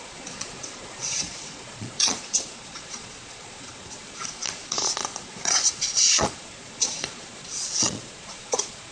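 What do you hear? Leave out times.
A stack of paper index cards being handled and flipped.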